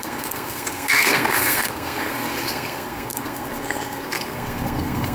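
Onion powder shaken from a plastic spice shaker over a pot: a brief shaking rustle about a second in, then a few faint taps.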